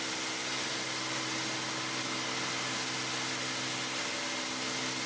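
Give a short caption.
Touchless automatic car wash machine spraying a car: a steady hiss of high-pressure spray over the hum of its pump motor.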